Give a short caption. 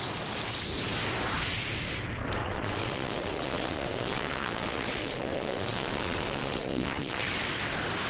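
Wind buffeting the camera's microphone during flight under an open parachute canopy.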